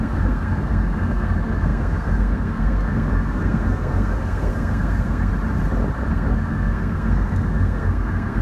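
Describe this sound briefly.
Engines of a 4,200 hp tugboat running steadily while towing a ship, a low rumble with a fast throb.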